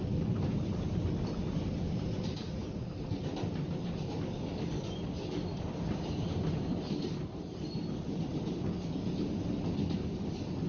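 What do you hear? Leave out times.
An R160B Siemens subway car running at speed through a tunnel, heard from inside: a steady rumble of wheels on rail, clicks over rail joints and brief high wheel squeals.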